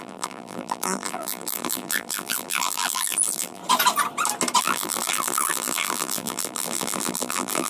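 Hand screwdriver fastening a metal TV wall-mount bracket to the wall: a run of rapid clicks and scratching that grows denser from about two and a half seconds in.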